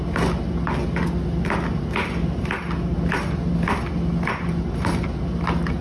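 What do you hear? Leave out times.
Chef's knife dicing eggplant on a plastic cutting board.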